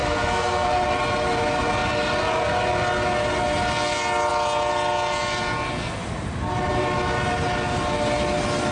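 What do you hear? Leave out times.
Multi-tone air horn of Union Pacific freight locomotive UP 5866, a GE unit leading a manifest train, sounding long chord blasts with brief breaks between them: the warning for a grade crossing. A low rumble of the train runs underneath.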